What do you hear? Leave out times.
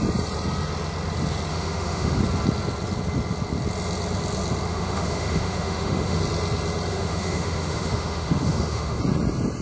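ACO 460 articulated tractor's 612 hp Mercedes V10 biturbo diesel engine running under load as it pulls a disc tillage implement past.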